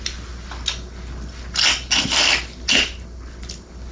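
Eating sounds at the table: a faint click about a second in, then a few short scrapes and rustles about two to three seconds in, the last one sharp.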